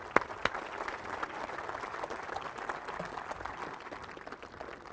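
Audience applauding, with a few sharp claps at the start, then a dense patter that slowly dies down.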